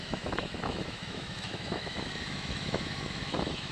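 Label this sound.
motorcycle engine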